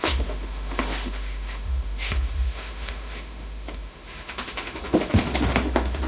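A freshly bathed dog rubbing and rolling against carpet and the foot of a couch: irregular scratchy scuffing of fur on fabric, in clusters with short pauses between.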